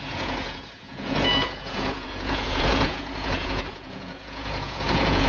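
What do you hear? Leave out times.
Old tractor engine running as the tractor drives along, its sound swelling and fading several times.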